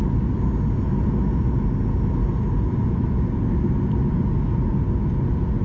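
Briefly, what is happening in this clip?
Cabin noise of a Boeing 737-800 on approach, heard from a window seat beside the wing: a steady rush of airflow over a low rumble, with a constant whine from the CFM56-7B engines.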